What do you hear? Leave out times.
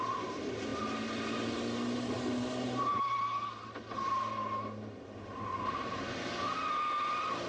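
Valiant Charger driven hard.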